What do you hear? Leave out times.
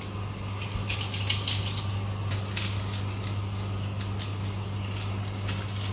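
Foil and plastic seasoning sachets crinkling and being snipped open with kitchen scissors, a scatter of short crackles and clicks, over a steady low hum.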